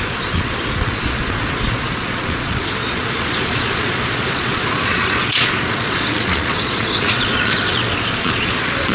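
Gamo Hunter 220 .177 breakbarrel air rifle being loaded: one sharp click about halfway through as the broken-open barrel is snapped shut, then a couple of faint clicks near the end. Steady faint outdoor hiss underneath.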